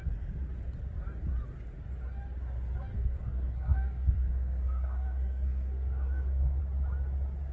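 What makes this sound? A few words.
goose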